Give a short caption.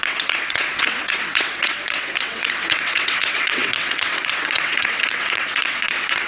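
A small group applauding.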